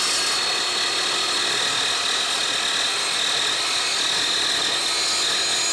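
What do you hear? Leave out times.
Evolution S380CPS 15-inch dry-cut metal chop saw spinning up with a rising whine.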